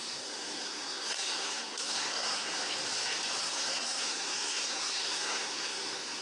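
Caterpillar hydraulic excavator with a concrete crusher attachment raking and breaking up concrete demolition rubble: steady machine noise with broken concrete clattering and knocking, a sharp knock about one and a half seconds in and then a run of clatter for the next few seconds.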